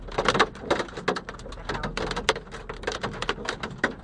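Hailstones striking the car's windshield and body: irregular sharp knocks, several a second, over the hiss of rain.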